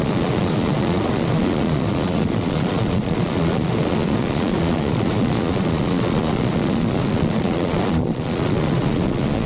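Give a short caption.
Steady roar of the Horseshoe Falls, with wind buffeting the microphone.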